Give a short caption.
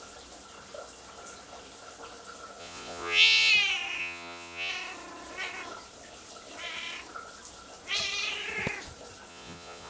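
Siamese cat meowing loudly, about eight separate meows, some long and some short.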